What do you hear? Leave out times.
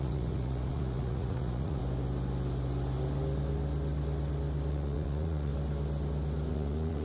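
Airboat's engine and big air propeller running loud and steady while underway.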